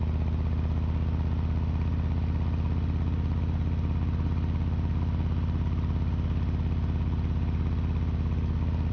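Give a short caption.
2022 Harley-Davidson Low Rider S's Milwaukee-Eight 117 V-twin running at a steady cruise.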